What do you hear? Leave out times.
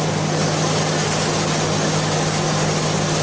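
Yanmar RHS40DL rice huller running steadily, a strong even hum under a dense mechanical rush.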